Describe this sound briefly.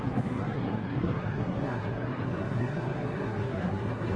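Steel Chance roller coaster train rumbling along its track, blended into a steady din of indoor amusement-park noise.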